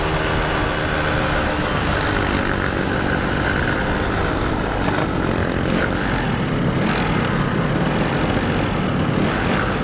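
Yamaha RX-King's two-stroke single-cylinder engine running hard as the motorcycle is ridden fast, its pitch rising and falling as the throttle is worked, with wind noise on the microphone.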